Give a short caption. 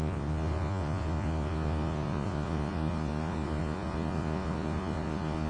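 Aircraft cabin noise in flight.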